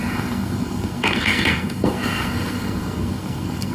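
Soft clicks of flute keys being pressed shut onto their tone holes: three or four close together a little over a second in, one more about a second later, and a faint one near the end.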